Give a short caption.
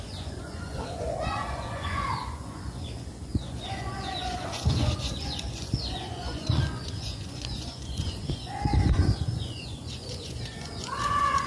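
Small birds chirping in many short, quick calls.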